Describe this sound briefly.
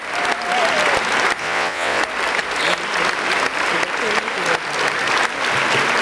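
A large hall audience applauding steadily without a break, with a few voices calling out above the clapping now and then.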